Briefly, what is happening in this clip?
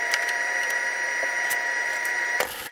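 Wire-feed (MIG) welder arc on steel frame tubing.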